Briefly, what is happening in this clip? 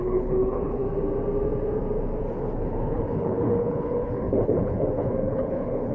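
Seibu 6000-series electric train with a Mitsubishi full-SiC VVVF inverter accelerating.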